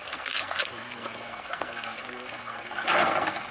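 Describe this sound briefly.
A cleaver chopping through a bundle of hollow vegetable stems onto a wooden chopping board: several sharp, irregularly spaced knocks.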